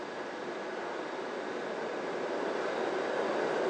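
New York City subway train noise in an underground station, a steady rushing hum that grows gradually louder, with a faint thin whine under it at first.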